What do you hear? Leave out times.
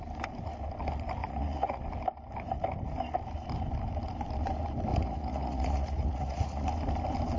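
Steady rumble of wind buffeting a moving camera's microphone, with rattles and knocks from travelling along a rough dirt path.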